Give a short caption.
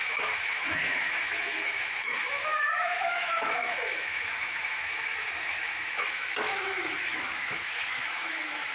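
A steel ladle scrapes and knocks against a steel kadhai as chopped vegetables are stirred, with the frying food sizzling and the kitchen chimney's fan running steadily.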